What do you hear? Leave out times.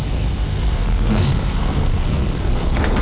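Car's engine and tyres on a wet road heard from inside the cabin.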